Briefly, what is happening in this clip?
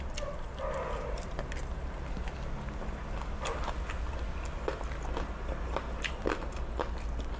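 A person chewing and crunching crispy pork and fresh vegetables.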